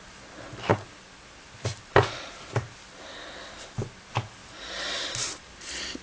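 A rubber stamp on a clear acrylic block tapped again and again onto an ink pad, making a series of short, light knocks, with soft brushing rustles between them.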